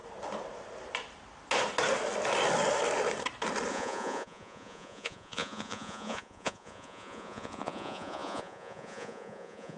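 Skateboards on concrete: wheels rolling, with sharp clacks from tails popping and boards landing. A louder stretch of rolling comes about one and a half seconds in, and single clacks come in quick succession around the middle.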